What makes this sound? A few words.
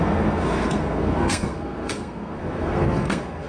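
metal knocks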